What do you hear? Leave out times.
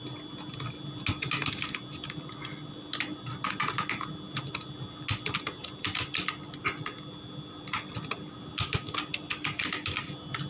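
Computer keyboard typing in short bursts of keystrokes separated by pauses, as a password is entered, over a faint steady hum.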